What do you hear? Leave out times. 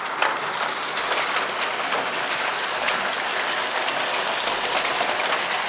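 Heavy downpour heard through a half-open window: a dense, steady hiss of rain, with scattered sharp knocks of hailstones striking.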